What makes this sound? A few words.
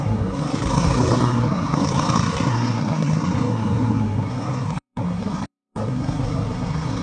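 ATV engine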